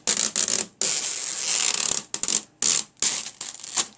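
Clear plastic protective film crinkling and crackling as it is peeled off a projector's front, in several rustling bursts with a longer stretch about a second in, then dying away near the end.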